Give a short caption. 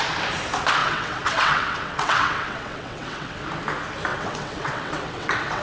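Celluloid table tennis balls clicking off bats and tables at irregular intervals, each click trailing into the echo of a large sports hall.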